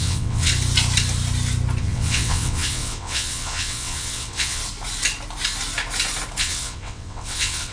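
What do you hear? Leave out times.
A plastic squeeze applicator bottle squirting and spluttering a wet amla powder hair mask onto the scalp, with many small clicks and crackles from the bottle and the gloved hands.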